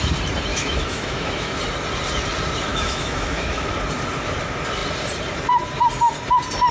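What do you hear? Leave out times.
Steam-hauled passenger train rolling past: a steady rumble and rush of noise.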